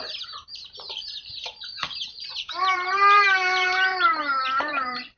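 Small birds chirping continuously in rapid, high peeps. About two and a half seconds in, a single long, drawn-out animal cry, much louder than the chirps, cuts across them and lasts about two and a half seconds.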